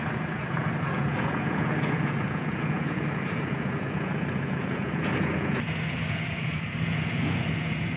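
An engine running steadily at idle, a constant low hum, with a short knock near the end.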